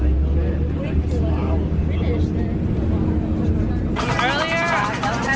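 Outdoor street noise with a steady low rumble and faint crowd voices. About three and a half seconds in, it cuts suddenly to close-by voices.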